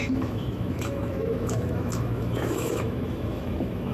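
Close-up wet eating sounds: fingers squishing makki roti into kadhi on a steel plate, with chewing and a few short clicks, over a steady low hum.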